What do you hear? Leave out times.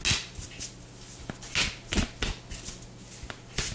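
A tarot deck being shuffled and handled by hand: irregular card slaps and riffling clicks, some in quick clusters.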